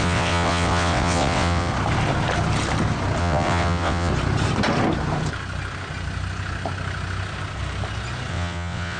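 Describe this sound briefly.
Land Rover Defender 90's Td5 diesel engine running slowly as it crawls down a steep rocky trail, its steady note growing louder as it nears.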